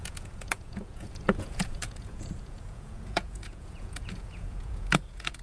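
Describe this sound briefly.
Sharp cracks and clicks, about half a dozen.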